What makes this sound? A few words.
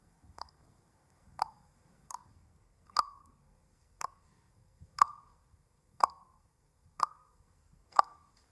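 mouth pop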